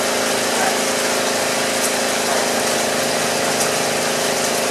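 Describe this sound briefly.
Heavy rain pouring down around a standing Orenstein & Koppel narrow-gauge steam locomotive, with a steady hiss and an even hum from steam escaping at the locomotive's front end.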